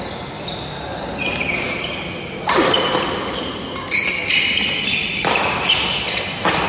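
A badminton rally with sneakers squeaking repeatedly on the wooden court floor. From about two and a half seconds in there is a quick exchange of sharp racket hits on the shuttlecock, about one every second and a half, echoing in the hall.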